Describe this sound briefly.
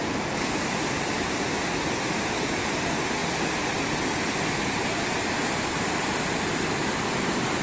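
Steady rush of whitewater rapids on the Reventazon River, an even roar of churning water.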